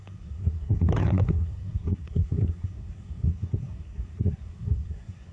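Irregular low thumps and rumble from wind and handling on a handheld microphone carried while walking, with a louder rushing burst about a second in and scattered light clicks.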